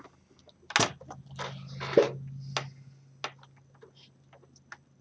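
Hands handling the plastic screen bezel of an HP 2000 laptop: a series of sharp plastic clicks and knocks with short scraping rustles between them, the loudest click a little over two seconds in.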